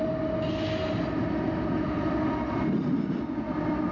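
CSX diesel freight locomotives passing close, engines running with a steady whine over a heavy rumble.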